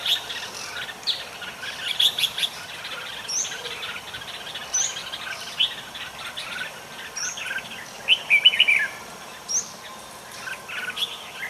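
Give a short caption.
Red-whiskered bulbuls singing and calling: a busy run of short chirps and warbled phrases.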